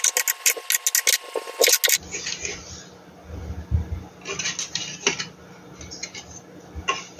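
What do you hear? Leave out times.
A hand screwdriver working on a 3D-printed plastic RC tank hull: irregular small clicks, ticks and scrapes as screws are turned into the plastic cover plate.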